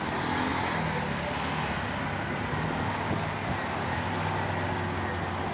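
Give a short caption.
Motor vehicle engines, auto-rickshaws and cars, running steadily at low speed, with a constant swish of water as they push through floodwater on the road.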